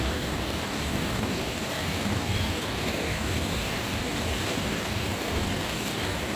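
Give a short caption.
Heavy rain pouring steadily on trees and foliage, a dense even hiss.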